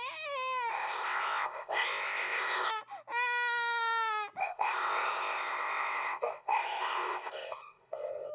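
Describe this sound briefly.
A child's high voice imitating a newborn baby crying: about six long wails, each sliding down in pitch.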